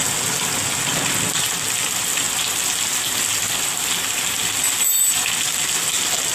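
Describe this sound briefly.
Diced potatoes sizzling in sauce in an aluminium pot on a gas stove.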